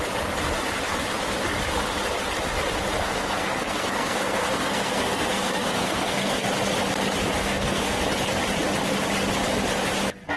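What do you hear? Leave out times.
Water gushing steadily from a pipe outlet into a concrete tank.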